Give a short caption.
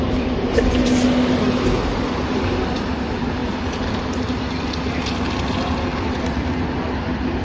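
Buses running at a bus station.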